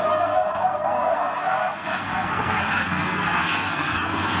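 Tyres of a truck tractor unit squealing as it drifts and spins on tarmac, with its engine running underneath. The squeal's tone sags slightly and fades about one and a half seconds in, leaving a rushing scrub of sliding tyres.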